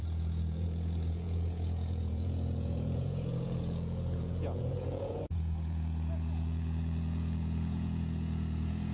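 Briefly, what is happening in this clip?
Turbocharged Mitsubishi four-cylinder car engines running steadily at low revs while the cars roll slowly.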